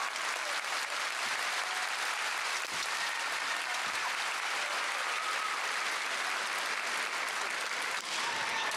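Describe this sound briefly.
Large audience applauding steadily, a dense patter of many hands clapping.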